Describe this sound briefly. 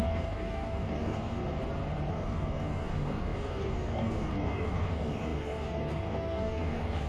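Heavy earthmoving machine at work: its engine runs steadily and loudly, with whining tones that glide up and down several times as it moves and works.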